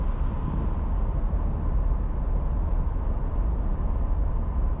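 Steady road and engine noise heard from inside a moving vehicle's cab, a constant deep rumble under an even hiss, with no breaks or changes.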